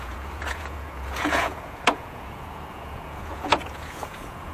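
A low steady rumble with a few short knocks and scuffs scattered through it.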